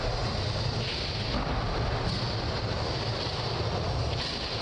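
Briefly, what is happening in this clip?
Skateboard wheels rolling back and forth on a wooden mini ramp.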